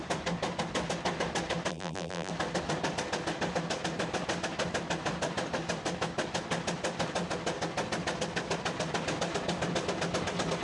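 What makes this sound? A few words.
engine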